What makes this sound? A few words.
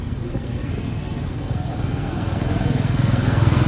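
vehicle engine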